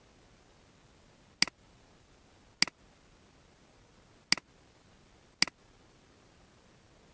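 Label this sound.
computer mouse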